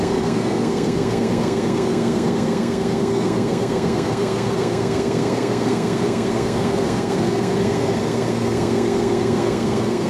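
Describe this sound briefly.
Cessna T303 Crusader's twin piston engines and propellers droning steadily, heard from inside the cabin.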